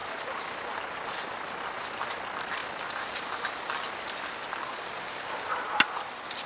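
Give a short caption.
Steady hiss from a trail camera's microphone, its audio degraded by low batteries.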